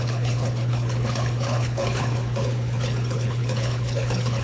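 Wire balloon whisk beating mayonnaise and seasonings in a glass mixing bowl: rapid, even clicks and scrapes as the wires strike the glass. A steady low hum runs underneath.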